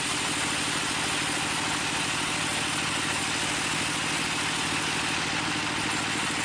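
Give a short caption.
Log band sawmill cutting lengthwise through a teak log: the steady hiss of the band blade in the wood over the constant hum of the saw's drive.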